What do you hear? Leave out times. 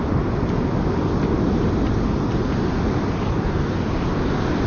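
Surf breaking on a sandy beach, with wind buffeting the microphone: a steady rush of waves and wind.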